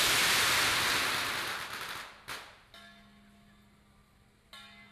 Zhongxiao Rd., Huwei Township - Matsu Pilgrimage Procession
Firecrackers and fireworks, Many people gathered at the intersection, Matsu Pilgrimage Procession